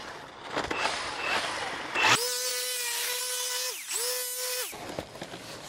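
An electric power tool's motor whining at a steady pitch for about two and a half seconds, dipping briefly in pitch near the middle before running up again, preceded by scraping and rustling.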